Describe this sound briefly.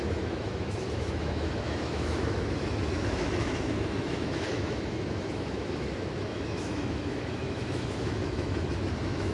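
Double-stack intermodal container well cars rolling past close by: a steady rumble of steel wheels on rail with repeated clicks as the wheels pass over rail joints.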